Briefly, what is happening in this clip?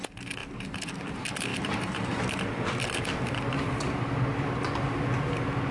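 Scattered clicks and rattles of a handheld camera being carried and handled, over a steady low hum.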